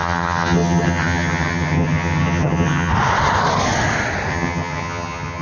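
Cars passing on the road, their tyre noise swelling just at the start and again about two and a half seconds in, then fading, with wind buffeting the microphone throughout.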